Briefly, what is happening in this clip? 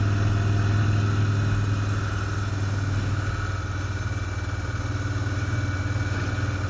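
Motorcycle engine running at a steady cruise, a low drone with small swells, under an even rush of wind and road noise.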